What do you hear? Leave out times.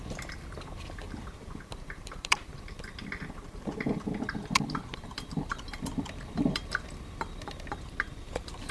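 Black & Decker drip coffee maker brewing: water gurgling and dripping into the glass carafe.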